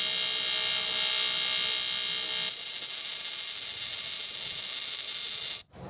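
Electric arc welding: the welding arc gives a loud, steady buzzing hiss, which drops to a quieter level a little under halfway through and cuts off sharply near the end as the arc is broken.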